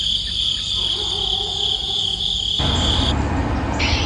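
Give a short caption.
An evening chorus of insects, a steady high trill, over a low wind rumble on the microphone.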